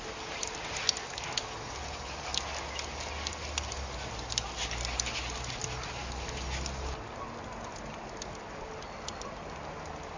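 Wood fire crackling, with scattered sharp pops and snaps over a low rumble; the crackling thins out about six and a half seconds in.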